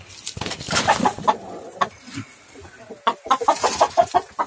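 Chickens clucking: a run of short clucks starting about half a second in, coming quicker and louder in the second half.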